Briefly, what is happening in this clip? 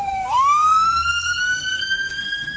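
Fire engine siren sounding a loud, slow wail.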